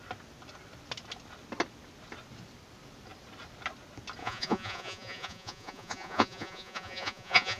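Plastic wiring-harness connectors and their wires clicking and rattling in the hands as they are matched up and fitted together: a scattered run of small clicks, the sharpest near the end.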